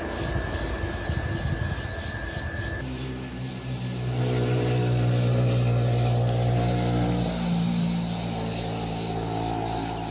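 A vehicle engine droning steadily, which comes in about three seconds in and eases off after about seven seconds.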